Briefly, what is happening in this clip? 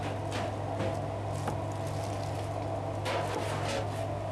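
Kitchen clatter: scattered knocks and clinks of a stainless steel bowl and a plastic tub as onion rings are tossed in flour.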